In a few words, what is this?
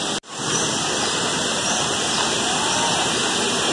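ambience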